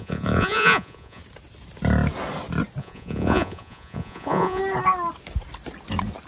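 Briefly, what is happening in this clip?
Vietnamese pot-bellied pigs grunting on and off in short, irregular bursts.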